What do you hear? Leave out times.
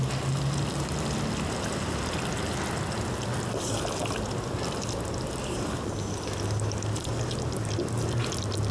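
Liquid sloshing in a steaming pot of celery and lamb stew as it is stirred with a wooden spatula. It makes a steady, faint watery sound, with small clicks now and then.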